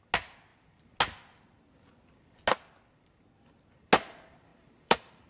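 Knife pommel striking a length of green bamboo: six sharp knocks at uneven intervals, each dying away quickly, hammering along scored cuts to crack a lid section of the bamboo open.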